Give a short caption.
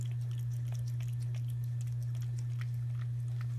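A domestic cat eating chicken-and-gravy wet food.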